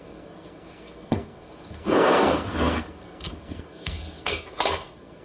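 Handling a plastic baby bottle and a glass jar of powdered formula on a counter while making up a bottle: a single knock, then a scraping, rubbing sound lasting about a second, then two sharp clicks near the end.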